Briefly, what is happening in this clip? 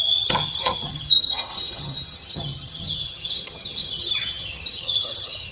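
Small birds singing: high-pitched chirps and trills in short, varied phrases.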